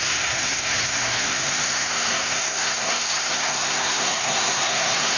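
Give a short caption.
Compact diesel pulling tractor's engine running flat out under heavy load as it drags a weight-transfer pulling sled. The note holds steady and loud throughout the pull.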